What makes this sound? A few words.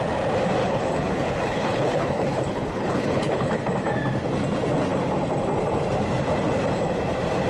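passenger train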